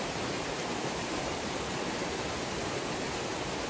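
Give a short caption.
Steady rushing of a small river's rapids pouring over boulders into a pool.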